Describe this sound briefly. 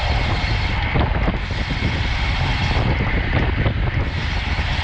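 Steady wind buffeting and road noise on a bicycle-mounted camera's microphone while riding in a road-race group at over 30 mph.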